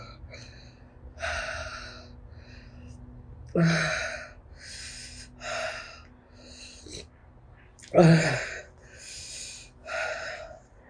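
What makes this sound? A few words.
breathing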